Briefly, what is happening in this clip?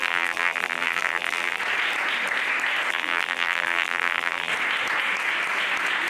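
Audience applauding steadily after a violin recital piece.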